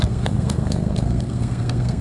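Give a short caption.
Domestic cat purring close up: a steady, faint, low purr, with many quick small clicks over it.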